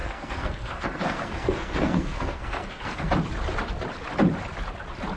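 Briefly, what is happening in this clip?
Water rushing and slapping against the aluminum hull of a Grumman 17 canoe under sail in a chop, with irregular louder wave slaps. Wind buffets the microphone throughout.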